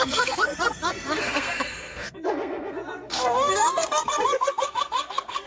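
Rapid, high-pitched laughter, a quick run of short 'ha' sounds, broken a little after halfway by a warbling trill of about a second before the laughing resumes.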